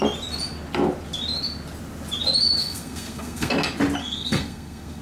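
Capuchin monkey giving about six short, high-pitched rising chirps, one every second or so, with a few soft knocks between them.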